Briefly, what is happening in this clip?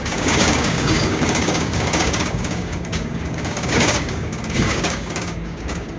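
Interior ride noise of a Scania Citywide CNG city bus under way.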